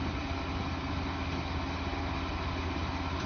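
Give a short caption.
Engine of a John Deere Z920A zero-turn mower running steadily just after starting.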